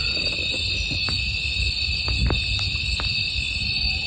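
Steady chorus of crickets at night, a continuous high-pitched chirring. A few faint clicks and one louder, low knock about halfway through.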